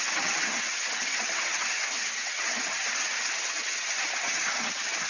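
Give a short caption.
Small tributary waterfall splashing steadily, its thin flow of water falling between icicles onto ice and rock in deep winter.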